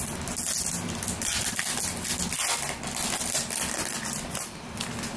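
Silver foil wrapper of a Topps Merlin Chrome trading card pack being crinkled and torn open by hand: a run of short rustling crinkles lasting about five seconds.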